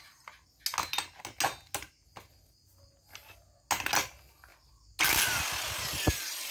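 Metal clinks as a socket is set on the flywheel nut of a two-stroke grass trimmer engine. Then, about five seconds in, a power tool starts suddenly and whirs steadily, spinning the nut off so the flywheel can be removed.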